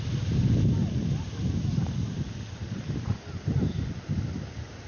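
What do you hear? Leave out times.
Steady hiss of a fountain's splashing water, with several strong gusts of wind buffeting the microphone as low rumbles, and faint voices of people nearby.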